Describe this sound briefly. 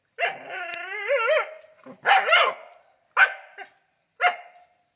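Young dogs barking over and over at a gecko, in bouts of short, quick barks with a couple of longer drawn-out calls between them.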